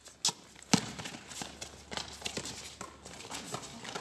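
A basketball bouncing twice on a hard court, about half a second apart, then lighter irregular footsteps and taps of players running.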